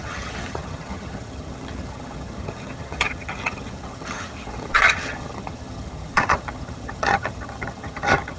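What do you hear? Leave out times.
Small hand ratchet clicking in short runs as it backs out the little bolts holding a dashboard instrument cluster, with a few sharper metal clinks among them.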